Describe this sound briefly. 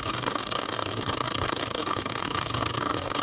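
Hand-spun prize wheel whirring steadily on its stand.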